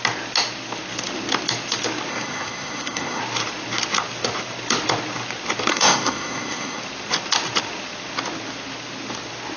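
Lock pick and tension wrench working the pins of an EVVA euro cylinder: scattered, irregular, sharp metallic clicks, the loudest about five and a half seconds in.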